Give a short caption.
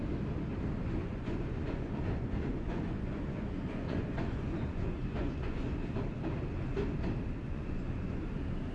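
New York City subway 5 train running between stations, heard from inside the car: a steady low rumble of steel wheels on the track with scattered clicks and clacks over rail joints.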